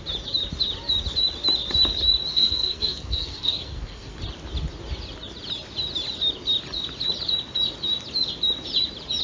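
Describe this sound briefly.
A group of ducklings peeping continuously: many short, high-pitched peeps in quick succession, overlapping.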